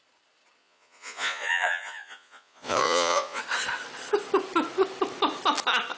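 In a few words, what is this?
baby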